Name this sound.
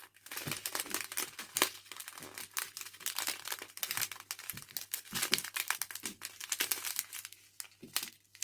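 plastic bag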